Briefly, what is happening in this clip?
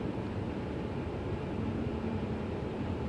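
An Iveco Crossway LE CNG city bus running steadily on its compressed-natural-gas engine, a constant hum with a faint steady whine above it.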